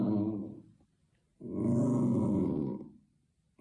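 A long-haired tabby cat growling low in two drawn-out growls with a short silent gap between them, guarding the ball it holds under its paw.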